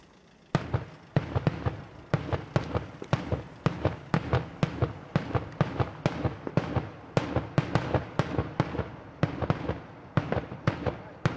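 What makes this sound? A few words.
fireworks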